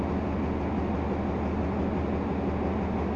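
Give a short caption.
Diesel-electric locomotive standing with its engine running, a steady low hum with no change.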